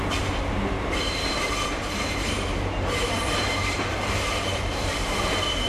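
SNCF CC 72100-class 'Nez cassé' diesel locomotive rolling slowly into the station with its diesel engine running as a steady low hum. From about a second in, its wheels squeal in thin high tones. A hiss starts right at the end.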